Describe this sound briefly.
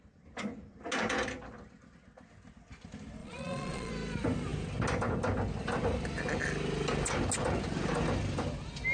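Indian ringneck parrot calling.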